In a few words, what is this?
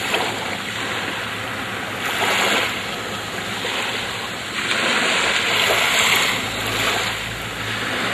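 waves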